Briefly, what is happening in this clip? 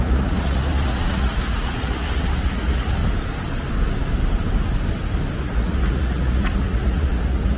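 City street traffic: cars passing on wet pavement over a steady low rumble.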